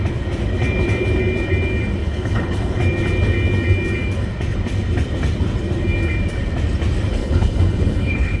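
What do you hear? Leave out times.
Loaded container wagons of a freight train rolling past at close range: a steady heavy rumble of steel wheels on the rails with some clickety-clack, and short high-pitched wheel squeals that come and go.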